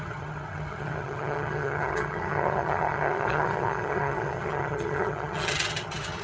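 Street traffic: the engines of passing cars and a small box van running as a steady drone, with a short hiss a little after five seconds in.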